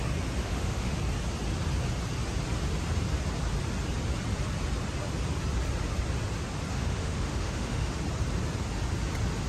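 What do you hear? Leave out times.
Steady rushing of Niagara Falls' water, an even wash of noise with no break, heaviest at the low end.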